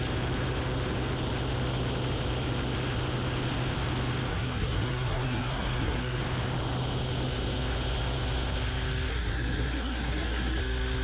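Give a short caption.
Align T-Rex 700E electric RC helicopter in flight, heard from a camera mounted on its side: a steady whine from the electric motor and drive over the rotor blades and wind rush on the microphone.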